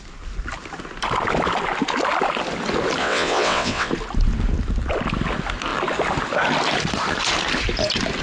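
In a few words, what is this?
fish splashing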